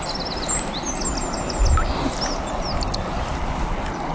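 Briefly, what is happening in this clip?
Steady rush of a small shallow stream.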